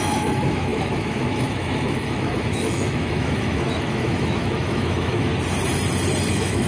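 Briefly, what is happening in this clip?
Passenger train running at speed, heard from aboard: a steady, dense rumble of wheels on the rails and carriage noise.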